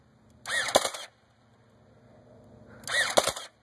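Motorized Nerf flywheel blaster firing two single darts about two and a half seconds apart, each a short motor whir with the sharp snap of the dart being fired through it. The blaster runs on old Trustfire batteries that are getting real tired.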